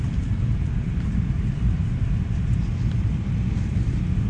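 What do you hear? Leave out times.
Steady low rumble of an Airbus A380's economy cabin.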